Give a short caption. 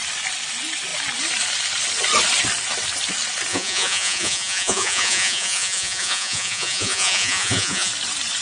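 Pork and potato pieces frying in oil in a turmeric curry base, a steady sizzle with scattered scrapes and knocks of a spoon stirring them in the pan.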